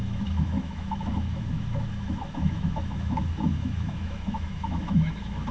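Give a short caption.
Small boat's motor running steadily at low speed.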